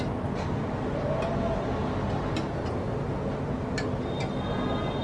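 Steel spatula clicking and tapping against a non-stick frying pan and tray while lifting fried kababs out: a few sharp, separate ticks, the clearest just after the start, over a low steady hiss.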